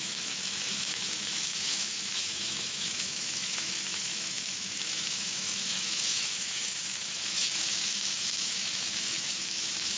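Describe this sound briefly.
Wagyu steak pieces sizzling steadily on a hot teppanyaki steel griddle, with occasional faint ticks.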